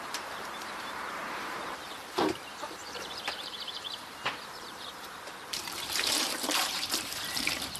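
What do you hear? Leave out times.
Water poured over fresh vegetables in a metal bowl, splashing and trickling as hands rub and wash them, with occasional sharp knocks.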